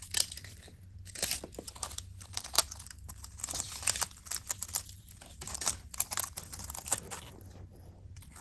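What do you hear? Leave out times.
A chinchilla biting and chewing a papaya leaf, with many small sharp crunches.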